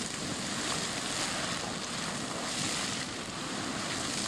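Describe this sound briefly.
Minute Man Geyser erupting.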